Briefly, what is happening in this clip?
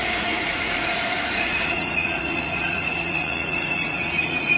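Freight train wagons rolling slowly over the tracks, their wheels squealing steadily in several tones.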